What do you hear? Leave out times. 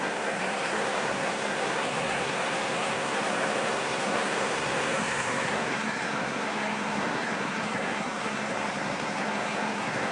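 Deutz BF6M1015 V6 diesel being spun by a run-in test stand without firing, for a motored break-in.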